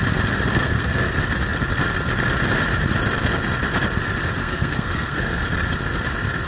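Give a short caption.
Motorcycle riding at speed: engine noise mixed with heavy wind rush on the microphone from a strong crosswind.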